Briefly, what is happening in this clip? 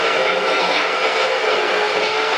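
Noise rock played loud: an unbroken wall of distorted electric guitar noise with sustained droning tones that slide slightly in pitch.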